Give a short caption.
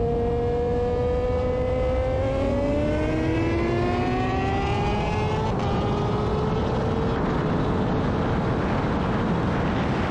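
Shelby GT350's cat-deleted 5.2-litre flat-plane-crank V8, running on E85, accelerating hard at full throttle.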